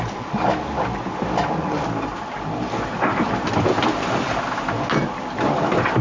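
Sailboat cabin under way: scattered creaks, clicks and knocks from the hull and fittings as the boat rolls, over a low rumble. Near the end a steady rush of wind and sea comes in.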